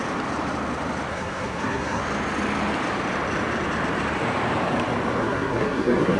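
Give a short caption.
Road traffic: cars passing one after another, each swelling up and fading away over a steady low engine hum.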